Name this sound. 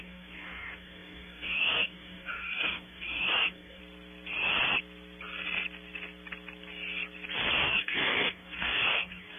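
barn owl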